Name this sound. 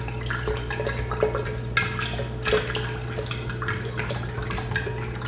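spoon stirring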